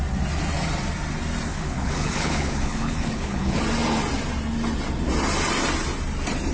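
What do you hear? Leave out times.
Road noise heard from inside a moving car: a steady low rumble of engine and tyres with wind and road hiss.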